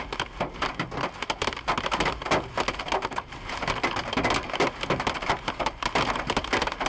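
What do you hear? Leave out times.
Hailstones pelting a Toyota Land Cruiser Troop Carrier's roof, bonnet and windscreen, heard inside the cabin as a dense, continuous clatter of hard cracks.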